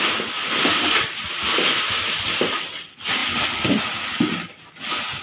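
Clear plastic bag crinkling and rustling as it is pulled off a new vacuum cleaner, fairly continuous for about three seconds, then in short scattered bursts.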